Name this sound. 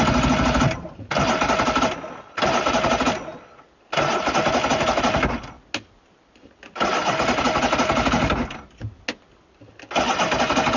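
outboard motor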